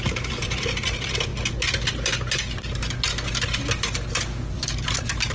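A utensil stirring milk in a yogurt maker's plastic container, clicking and scraping against its sides in quick, irregular knocks as gelatin and starter yogurt are mixed in.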